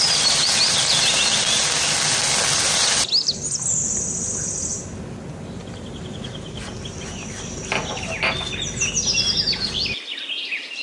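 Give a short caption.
Small birds chirping and trilling in quick high runs.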